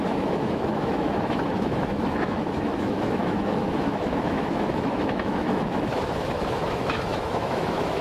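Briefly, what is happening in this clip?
Px48 narrow-gauge steam locomotive running along with a steady rumble and rattle.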